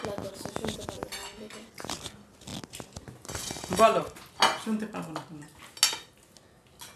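Forks and knives clicking and scraping on metal dinner plates during a meal, with a few short bursts of voices about halfway through.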